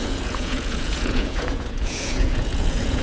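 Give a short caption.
Mountain bike rolling fast along a dirt singletrack: a continuous rumble of tyres on the trail and wind on the bike-mounted microphone, with the clicking and rattling of the bike's mechanism over bumps.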